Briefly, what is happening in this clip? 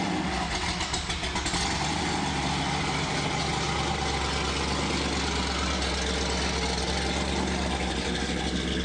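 A 1954 Ford F100 restomod's stroked 557-cubic-inch Ford big-block V8 running through Hooker headers and a custom 3-inch exhaust with a deep, steady exhaust note.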